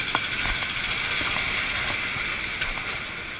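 Steady rushing noise of riding a bicycle along a wet street, with a few faint clicks and short chirps scattered through it.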